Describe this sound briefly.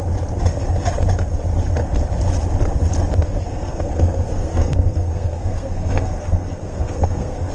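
Wind buffeting the microphone of a camera carried on a moving mountain bike, a steady low rumble, with scattered light clicks and rattles from the bike over rough ground.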